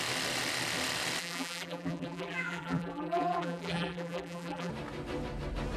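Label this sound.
kitten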